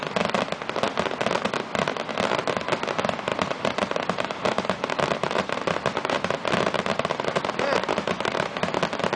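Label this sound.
fireworks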